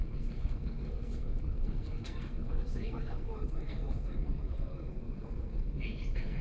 Hallbergmoos, Germany - S Bahn S8
S- Bahn, Line S8, In the compartment
6 May 2014